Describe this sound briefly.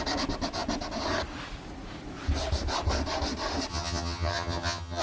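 Fingers and palm rubbing soft pastel into paper: faint, irregular scratchy rubbing strokes, with a few soft knocks of the hand against the board.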